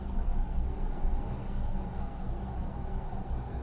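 A steady low rumble with no distinct events.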